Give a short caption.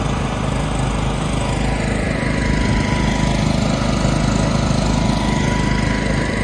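Inflatable landing pad's air blower running with a steady hum.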